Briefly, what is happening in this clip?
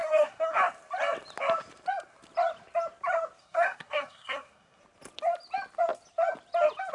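Beagles baying on a rabbit's trail, a rapid, overlapping string of hound barks.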